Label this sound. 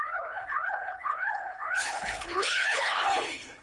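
voice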